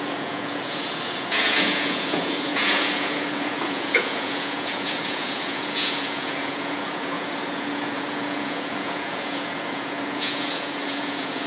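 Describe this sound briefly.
Machinery running with a steady hum.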